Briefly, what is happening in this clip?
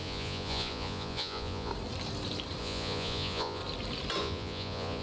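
Thai omelette deep-frying in hot oil in a stainless steel wok, a steady sizzle with a few short taps from a metal spatula.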